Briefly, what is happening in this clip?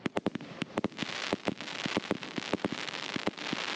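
A 218-shot "Master Party" firework cake firing.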